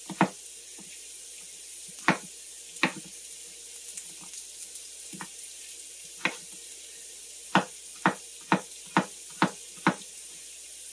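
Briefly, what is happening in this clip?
Kitchen knife cutting potatoes into cubes on a cutting board, sharp single knocks at irregular intervals.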